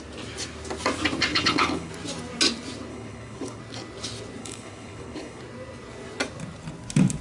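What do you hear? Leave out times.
Small metal tools clicking and scraping on a smartphone's screws and frame: a precision screwdriver and tweezers taking out motherboard screws.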